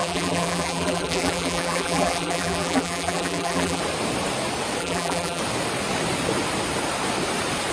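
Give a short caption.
Mountain river water rushing over rocky rapids, with a waterfall beyond.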